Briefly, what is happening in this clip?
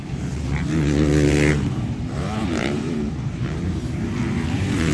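Motocross bikes racing on a dirt track, their engines revving up and down as they accelerate, shift and back off.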